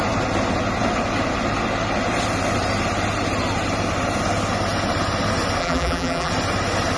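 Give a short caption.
Engine-driven portable rice thresher running steadily as rice stalks are fed in.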